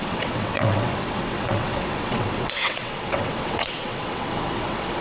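Metal spoon clinking and scraping against a metal bowl while scooping cooked shrimp, a few separate clinks with the loudest about half a second in.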